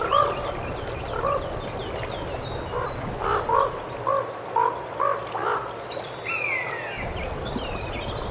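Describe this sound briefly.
Songbirds singing, with repeated rapid high trills overlapping one another.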